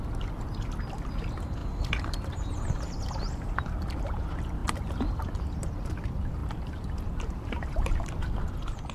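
Shallow water trickling over rocks, a steady wash broken by many small, sharp drips and splashes.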